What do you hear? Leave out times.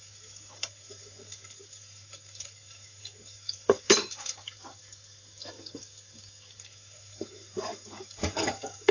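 Cookware clattering on a gas stove: a wok and an enamel pot are knocked and set down in scattered clinks and clanks.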